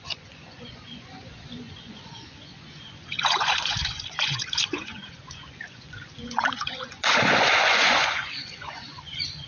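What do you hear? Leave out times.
Water splashing and dripping as a wading fisherman handles a wet cast net in a river.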